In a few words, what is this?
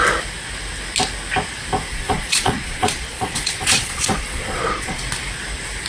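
lock pick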